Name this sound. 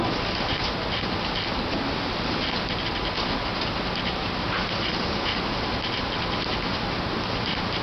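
rabbit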